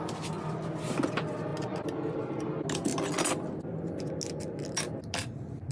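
A pencil scraping over a thin aluminium sheet. Then, from about halfway, tin snips cut the sheet with several sharp metallic snips and clinks.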